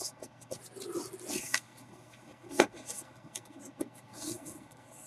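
Hands handling a cardboard box as its lid is opened: faint rubbing, scraping and rustling with scattered small clicks, and one sharp tap about two and a half seconds in.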